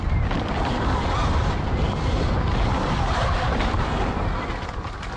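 Wind buffeting the microphone in a heavy low rumble, with a faint wavering motor note from a dirt bike behind it.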